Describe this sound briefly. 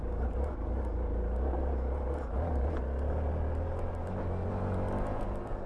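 Motorcycle engine running under load up a rocky dirt trail.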